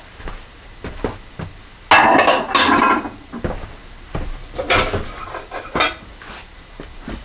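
Dishes being washed and handled: plates and cutlery knocking and clinking together. A loud clatter comes about two seconds in and lasts about a second, with scattered sharper clinks later.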